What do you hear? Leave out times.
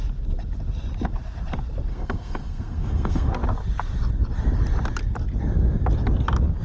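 Wind buffeting the camera microphone as a steady low rumble, with scattered light clicks and knocks from handling gear aboard the kayak.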